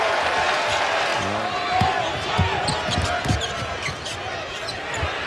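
Basketball dribbled on a hardwood court, a few bounces between about a second and a half and three and a half seconds in, over steady arena crowd noise.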